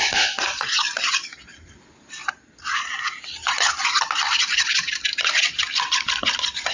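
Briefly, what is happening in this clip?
A steel spoon stirring and scraping a sticky paste of turmeric, aloe vera gel and honey around a small bowl: a rapid, continuous rasping, with a few short pauses.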